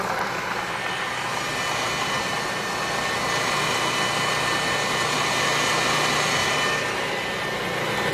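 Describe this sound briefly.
Food processor motor running steadily, grinding fresh cranberries fine.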